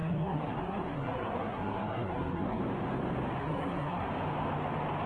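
Steady city background noise with a faint low hum. No separate firework bangs stand out.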